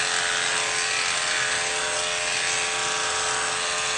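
Andis electric dog clippers running steadily with an even hum while trimming a dog's leg hair.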